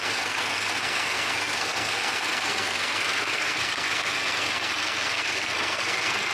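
Farm tractor's diesel engine running steadily under load as it pulls a loaded trailer through a river.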